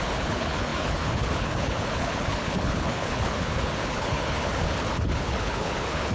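River water rushing over rocks and small stepped weirs, a steady full rushing noise, with one brief low thump a little past four and a half seconds in.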